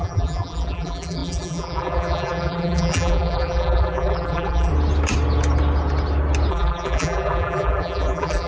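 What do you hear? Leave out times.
Birds chirping against a quiet outdoor background, with a few sharp metal clicks and taps as the C-clip retainers come off and the Winegard Batwing antenna head is worked off its metal mast arm.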